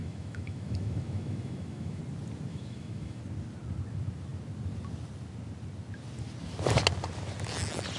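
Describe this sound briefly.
Steady low wind rumble on the microphone and small waves lapping around a plastic kayak, with a few faint clicks.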